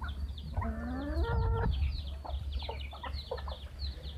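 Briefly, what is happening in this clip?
Backyard chickens, black Gigante Negro hens and a rooster, clucking now and then while feeding, over a steady run of short, high chirps.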